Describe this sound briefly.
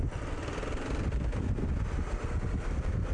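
Sport motorcycle's engine running under way, with a steady, uneven low rumble, as the bike rides through a town street and takes a turn.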